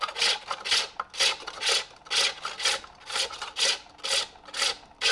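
Hand-forged pole-lathe hook tool cutting the inside of a jacaranda bowl on a pole lathe: short hissing scrapes of the cut, about two a second. The turner feels this hook is digging in a bit too much here, its edge angle more aggressive than his other hook.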